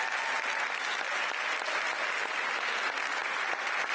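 Audience applauding: many hands clapping in a steady dense patter.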